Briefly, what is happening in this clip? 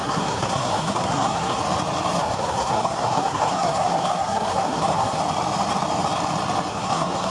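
Homemade 28-hole, 4-inch-chamber used-oil burner running with a blue flame: a loud, steady rush of burning oil vapour and air.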